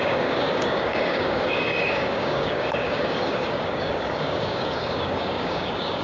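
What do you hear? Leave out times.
Freight train of autorack cars rolling away around a curve: a steady rumble of steel wheels on rail with intermittent high wheel squeal, slowly fading as the train recedes.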